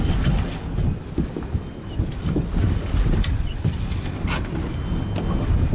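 Wind rumbling on the microphone over water lapping against a boat's hull, with scattered small knocks and splashes as a crab pot line is hauled in by hand.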